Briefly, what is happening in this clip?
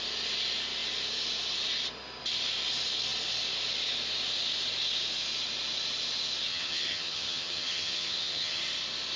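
CNC mill cutting a steel Glock 35 slide under coolant, with a steady spindle whine and a few held tones.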